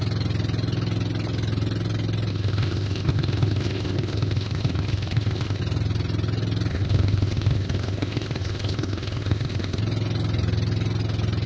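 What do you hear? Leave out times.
Outrigger motorboat (bangka) engine running steadily under way, a constant low drone with no change in speed, over the rush of water along the hull.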